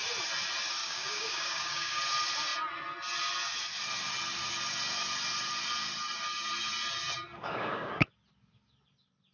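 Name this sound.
cutting torch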